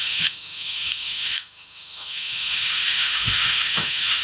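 Carrots and green capsicum sizzling in hot oil in a kadai, a steady hiss. About one and a half seconds in there is a sharp click, after which the hiss drops and slowly builds back up.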